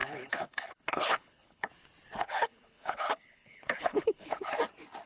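Large kitchen knife chopping ripe jackfruit bulbs into thin strips on a wooden cutting board: a run of irregular sharp chops, the blade knocking through the soft flesh onto the wood.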